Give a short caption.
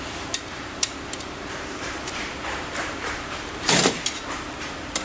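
Screwdriver clicking and tapping against the metal housing of a copier's primary charging (corona wire) assembly as its screws are undone.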